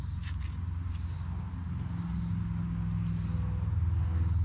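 A low, steady engine drone that swells louder near the end. A few sharp clicks come about half a second in as the folding cart's frame is handled.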